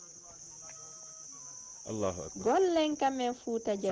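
Steady high-pitched insect drone. About halfway in, a person's voice calls out loudly, rising and then falling in pitch.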